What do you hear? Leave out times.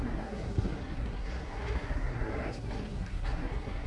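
Radon Swoop enduro mountain bike riding down a hard-packed gravel trail: steady rolling noise of knobby tyres on the dirt, with small knocks and rattles from the bike.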